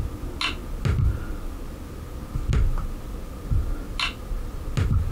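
Computer mouse button clicking, about eight sharp single clicks at irregular intervals over faint room tone.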